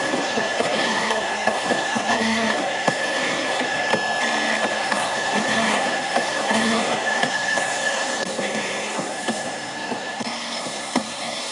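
Hollow-chisel mortiser running with a steady high whine while its square chisel bores into hardwood, with rapid ticking and crunching from the cut and repeated surges as the chisel plunges; the cutting eases and gets quieter about eight and a half seconds in.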